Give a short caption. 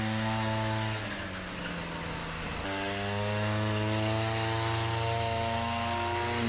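Petrol brush cutter running at high speed with a rotary steel wire brush scrubbing weeds out of paver joints, a scraping hiss over the engine note.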